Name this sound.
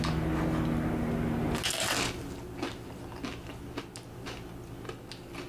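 eating bread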